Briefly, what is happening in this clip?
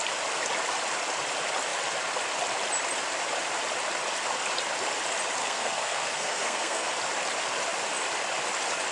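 Steady, even rush of running water, like a nearby stream.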